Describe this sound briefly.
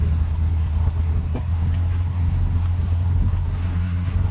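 Steady low rumble of a car driving, heard from inside the cabin, with a few scattered short ticks.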